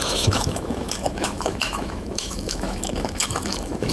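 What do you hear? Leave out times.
Two people eating rice and chicken curry with their hands.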